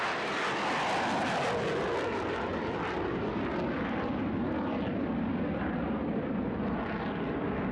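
An aircraft flying past, loud, its engine pitch falling steadily as it goes by, then cut off abruptly near the end.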